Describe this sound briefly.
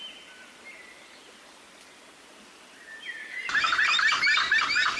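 Gray-headed chachalacas calling.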